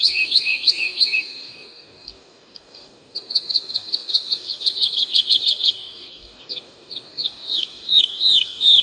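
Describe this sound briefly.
Songbird singing.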